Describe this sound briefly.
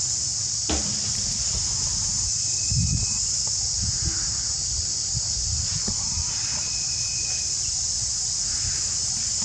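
A steady, high-pitched chorus of insects droning without a break, over a low rumble, with a few brief clicks and rustles.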